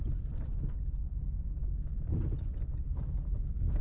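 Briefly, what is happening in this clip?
Pickup truck engine running as the truck rolls slowly, heard from inside the cab: a steady low rumble with scattered creaks and knocks from the cab.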